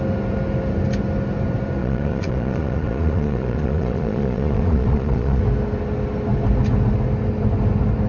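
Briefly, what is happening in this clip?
Toyota Coaster minibus cruising at highway speed, heard from inside the cabin: a steady engine drone over road and tyre noise, with a few faint ticks.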